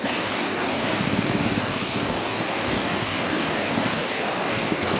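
Shallow, rocky river rushing steadily over stones.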